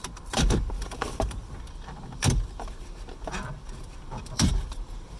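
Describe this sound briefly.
Plastic retaining clips of a truck's dash trim bezel snapping loose as the bezel is pried and pulled off.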